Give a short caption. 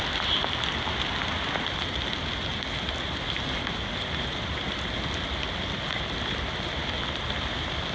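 Steady rain falling on forest foliage, a continuous hiss with scattered sharp drop taps.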